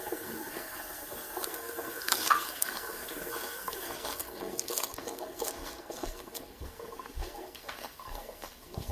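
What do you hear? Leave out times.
Close-up eating.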